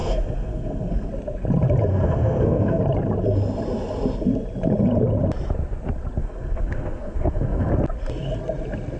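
Action camera going under the water's surface, then the muffled low rumble and gurgling of water moving around the camera's housing, swelling and easing in waves.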